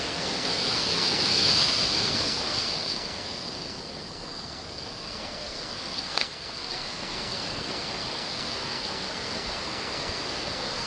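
Ocean surf in shallow water: a steady rush of breaking waves and foam, swelling about one and a half seconds in. A single short click about six seconds in.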